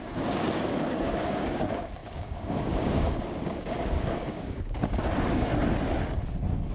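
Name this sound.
snowboard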